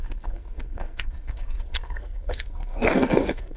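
Close-up mouth sounds of eating wide glass noodles from a spicy stew: wet chewing clicks and smacks, then loud slurping of noodles about two and a half seconds in, twice.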